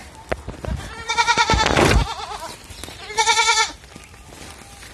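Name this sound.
motorcycle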